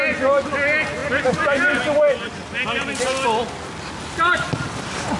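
Men's voices shouting and calling across a football pitch during play, with a single sharp knock about four and a half seconds in.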